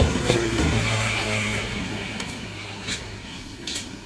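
A motor vehicle's engine hum, strongest in the first second or so and then fading away steadily, with a few light clicks.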